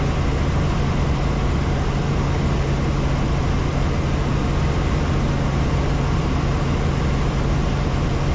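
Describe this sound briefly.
Helicopter in flight: a loud, steady drone of engine and rotor with a strong low hum, unchanging throughout.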